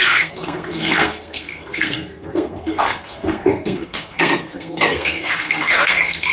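Water splashing and sloshing in a plastic basin as a duckling is washed by hand, in many small irregular splashes.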